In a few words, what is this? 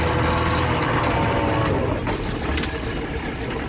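bus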